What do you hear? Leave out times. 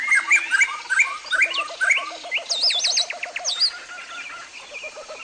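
Several birds singing and chirping over one another.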